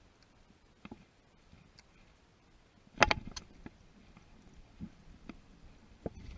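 Scattered knocks and rustles of hands handling a spinning rod and reel close to the microphone, with a cluster of louder knocks about three seconds in as a fish is hooked and the rod bends.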